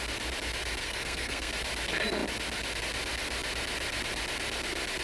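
Spirit box radio sweeping through stations, giving a steady hiss of static over a low hum, with one brief burst of sound about two seconds in.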